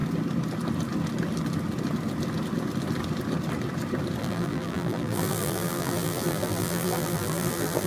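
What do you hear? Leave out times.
1966 Philco washing machine starting up and running steadily, its motor humming under the churn of water swirling in the tub.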